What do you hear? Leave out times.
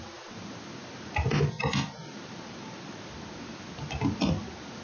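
Computer keyboard keystrokes: four short bursts of key clicks, a few keys each.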